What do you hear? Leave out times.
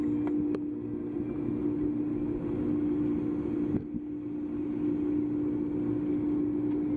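Steady machine hum heard underwater, a low drone with one strong steady tone.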